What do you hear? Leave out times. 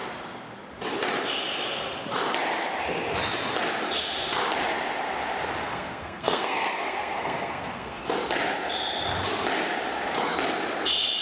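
Squash rally: the rubber ball hit by racquets and knocking off the court walls at irregular short intervals, with players' shoes squeaking and stepping on the wooden court floor.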